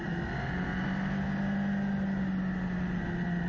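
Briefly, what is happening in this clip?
Motorcycle engine heard from on board, its pitch rising and falling with the throttle through the bends.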